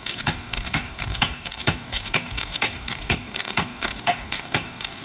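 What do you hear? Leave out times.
Repeated chopping.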